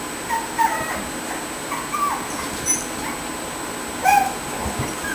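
Puppies whimpering and yipping: a scattering of short, high-pitched squeaks, the loudest about four seconds in.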